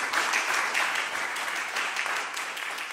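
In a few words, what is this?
audience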